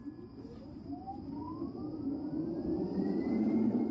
Soundscapes > Urban
final tram 15
hervanta, finland